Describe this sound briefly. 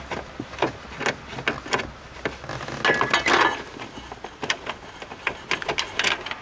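Screwdriver working a screw out of the side of a plastic center console: irregular sharp clicks and ticks.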